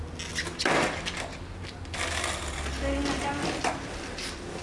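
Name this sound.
skateboard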